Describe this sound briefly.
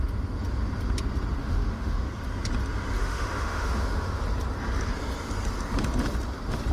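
Car engine idling with a steady low hum, heard from inside the cabin.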